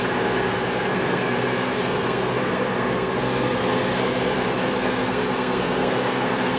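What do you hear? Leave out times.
Deutz-Fahr PowerLiner Climber combine harvester running steadily while harvesting, a constant drone of engine and threshing machinery with several held tones.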